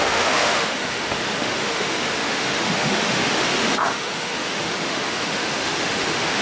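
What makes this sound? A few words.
stream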